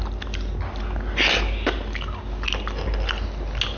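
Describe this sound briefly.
Cooked crawfish and lobster shell being cracked and pulled apart by hand, with chewing: scattered sharp cracks and clicks.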